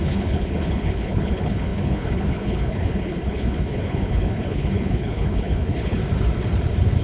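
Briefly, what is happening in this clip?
Steady road and engine rumble inside a car driving through heavy rain, with rain noise on the windshield.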